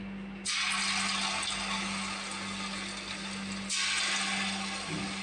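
Lumps of bonda batter dropped by hand into hot oil in a steel kadai, sizzling as they deep-fry. There are two sudden bursts of sizzling about three seconds apart, each fading slowly.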